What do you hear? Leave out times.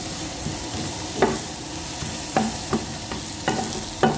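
Ground spice paste with chillies, lemongrass and lime leaves sizzling in a frying pan, while a metal spatula scrapes and knocks against the pan in quick, irregular strokes.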